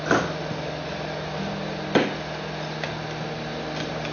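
Steady whir of an electric heat gun running, with two sharp knocks, one just after the start and another about two seconds in, and a few lighter clicks near the end, as a blade is pried into a wooden rib joint glued with heat-softened T88 epoxy.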